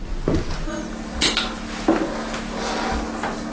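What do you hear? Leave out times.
Glass clinking.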